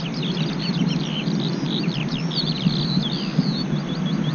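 Birds singing in a faint, busy run of quick high chirps and twittering notes, over low steady outdoor background noise.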